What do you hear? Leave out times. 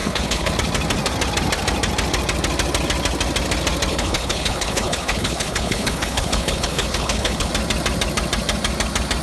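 Antique stationary engine running at a steady speed, with a fast, even beat of knocks.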